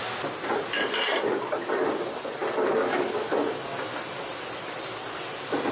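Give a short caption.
Busy restaurant kitchen: a steady sizzling hiss.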